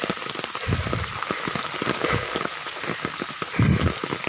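Heavy rain pattering steadily, with many close drop hits and dull low thumps about every second and a half.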